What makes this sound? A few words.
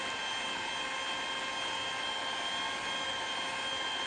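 electric mixer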